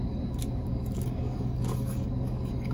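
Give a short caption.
A man biting into and chewing a toasted sub, with faint scattered mouth clicks, over a steady low hum inside the car.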